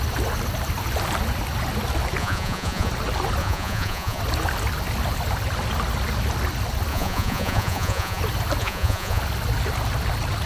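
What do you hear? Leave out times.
Steady rush and gurgle of water with a low hum, typical of a large aquarium tank's water circulation.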